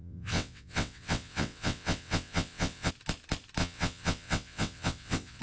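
Smith & Wesson M&P 40 non-blowback CO2 pistol fired rapidly: a string of about twenty sharp cracks, roughly four a second, starting about half a second in and stopping near the end.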